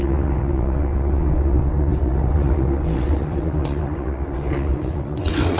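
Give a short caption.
A steady low machine hum with a few short knocks and clatter from parts and tools being handled at the back of a refrigerator.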